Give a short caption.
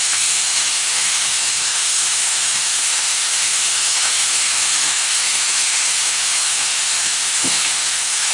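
Chopped mustard greens sizzling in hot oil with browned onion in a kadai, stirred with a wooden spatula. A steady high hiss.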